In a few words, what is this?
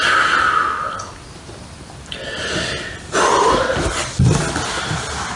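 breathing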